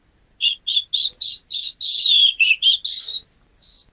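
A bird chirping: a run of about a dozen short, high notes, roughly three a second, starting under a second in, one of them sliding down in pitch midway.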